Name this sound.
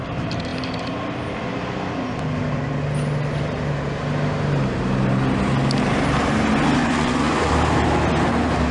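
fire engine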